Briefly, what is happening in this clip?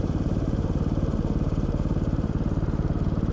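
Small gasoline engine of a mini bike running under way, with wind noise on the microphone.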